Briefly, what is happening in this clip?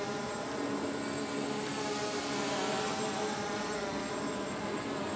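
Small multirotor drone's electric motors and propellers whining, the pitch wavering up and down as the controls are worked.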